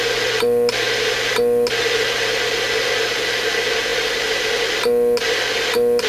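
ICOM IC-756 HF transceiver keyed on AM into a dummy load, giving a steady hiss broken by short buzzy beeps: three about a second apart at the start and two more near the end. This is the audio interference on transmit that is the radio's fault.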